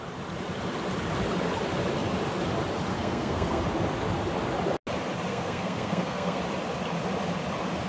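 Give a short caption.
Shallow mountain stream running over rocks: a steady rush of water.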